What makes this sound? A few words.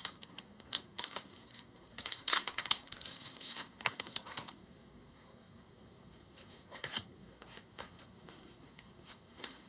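wrapper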